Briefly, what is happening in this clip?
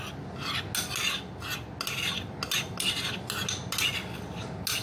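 A metal spoon clinking and scraping against a container, in a quick irregular run of strokes, as condensed milk is spooned into a bowl of whipped cream.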